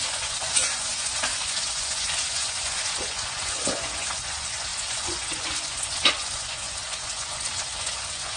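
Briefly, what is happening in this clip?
Sliced onions sizzling in hot oil in a stainless-steel kadai, stirred with a metal spoon that clinks against the pan now and then. The sizzle slowly eases.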